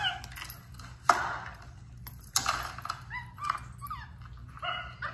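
A series of short animal calls, about five in all: sharp bark-like yelps and brief squeaky chirps at irregular intervals.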